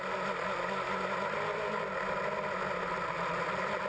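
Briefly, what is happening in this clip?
Multirotor drone's electric motors and propellers buzzing steadily, heard loud and close through the drone's own onboard camera.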